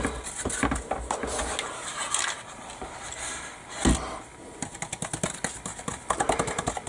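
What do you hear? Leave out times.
Soft anti-static brush swept over a primed plastic model aircraft: a steady patter of light, scratchy ticks from the bristles and plastic.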